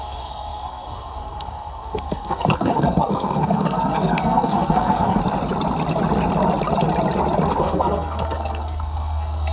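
Scuba diver breathing through a regulator underwater: after a quieter hissing stretch, a loud rush of exhaled bubbles starts about two seconds in and lasts about six seconds. A low steady hum comes in near the end.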